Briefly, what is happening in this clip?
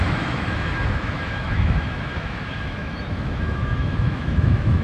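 Boeing 777's twin GE90 turbofans at takeoff thrust during the takeoff roll and climb-out: a loud, steady rushing rumble with a thin high fan whine on top, slowly fading as the jet lifts away.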